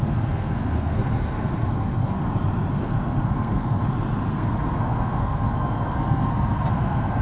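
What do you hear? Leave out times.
Fire engine's diesel engine running steadily, a low rumble with a faint steady tone above it and scattered sharp clicks and knocks.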